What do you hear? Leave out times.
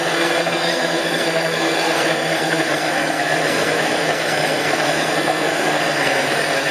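A drone's motors and propellers running in flight, heard up close from its own onboard camera: a steady buzzing hum whose pitch wavers slightly up and down as the throttle changes.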